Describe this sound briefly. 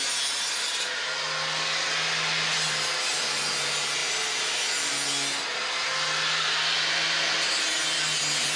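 Corded handheld power tool cutting sheet metal.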